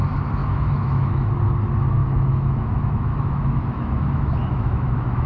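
Road traffic: a steady motor-vehicle engine hum with tyre noise, a little louder just after the start and then holding steady.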